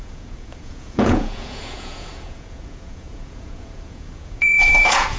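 A shot-timer beep about four and a half seconds in, then a rustle as the pistol is drawn and presented, ending in a single sharp click just before the end: the trigger being pressed on an empty chamber in dry fire.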